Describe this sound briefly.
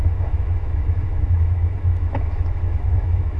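Car driving at steady speed, heard from inside the cabin as a continuous low rumble.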